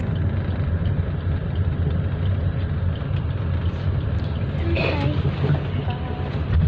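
Steady low rumble of a car's engine and tyres heard inside the cabin as it drives slowly in traffic, with one sharp thump near the end.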